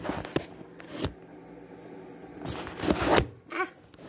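Handling noise from a phone camera being moved and set down: a few sharp knocks, then scraping and rustling.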